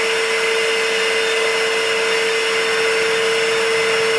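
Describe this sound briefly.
MacAllister 30-litre 1400 W wet-and-dry vacuum cleaner's motor running at full speed in blower mode, a loud steady whine with the rush of air from the hose.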